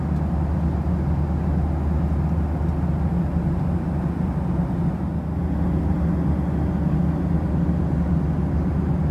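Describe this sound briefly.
Steady cabin noise of a Boeing 737-700 in flight: a constant low rumble of engines and airflow heard from inside the cabin.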